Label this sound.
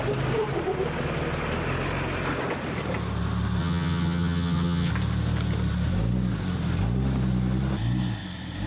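jeep engine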